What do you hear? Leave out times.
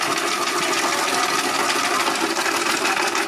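Soft-serve ice cream machine running as soft-serve is dispensed.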